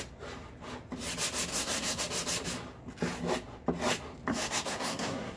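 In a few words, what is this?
sandpaper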